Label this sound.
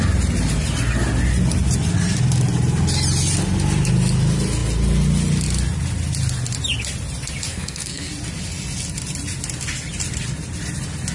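cage latch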